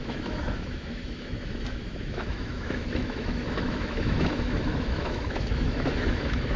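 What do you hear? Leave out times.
Mountain bike rolling over a dirt trail: a steady rumble of tyres on the ground, with scattered clicks and rattles from the bike.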